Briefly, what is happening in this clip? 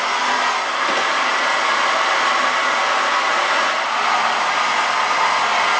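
Hair dryer blowing steadily, used as a heat gun to warm a pot-metal motorcycle fuel tap before its parts are pressed together.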